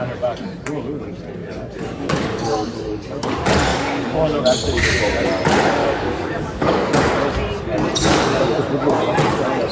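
Squash rally: the ball is struck by rackets and smacks off the court walls. Sharp hits come roughly every second and a half, growing louder from about three seconds in.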